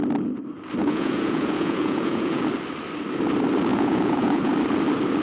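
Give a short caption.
Airflow rushing over the microphone of a camera mounted on a hang glider in flight: a steady, low-pitched wind rush that eases briefly and surges back several times.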